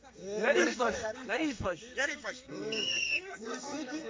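Human voices, with strongly rising and falling pitch, not taken down as words. About three seconds in, a brief high whistle-like tone sounds over them.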